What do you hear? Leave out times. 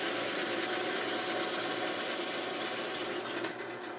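Drill press running with a homemade plug cutter, a 20 mm (3/4-inch) hole saw with an angled blade welded inside, boring into the side grain of a wooden board to cut tapered plugs. The motor hum and the rasping of the cutter in the wood are steady.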